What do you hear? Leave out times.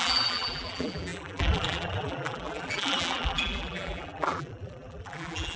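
Table tennis rally: the ball cracking off paddles and bouncing on the table in single sharp clicks, echoing in the sports hall, with short high squeaks between strokes.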